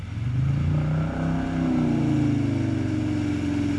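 X-35 wake boat's inboard engine accelerating from low speed to pull a wakesurfer up out of the water, its pitch rising over a couple of seconds and then holding steady at surfing speed.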